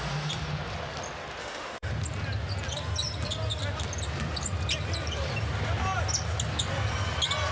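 Live NBA game sound on a hardwood court: a basketball being dribbled and sneakers squeaking in short, sharp chirps over a steady arena crowd hum. The sound drops out briefly about one and a half seconds in, then resumes.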